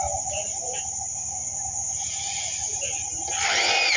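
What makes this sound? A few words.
electric drill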